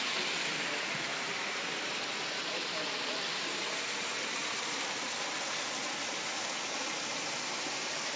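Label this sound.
waterfall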